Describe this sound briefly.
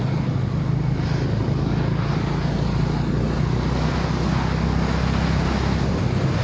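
Honda H'ness CB350's single-cylinder engine running steadily at cruising speed, with wind rushing over the microphone.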